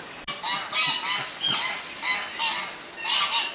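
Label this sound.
goose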